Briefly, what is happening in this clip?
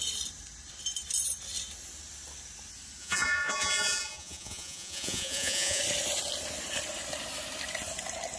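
Hot, freshly welded stainless-steel bracket being quenched with water: a hissing sizzle of water flashing to steam, with a faint rising whistle.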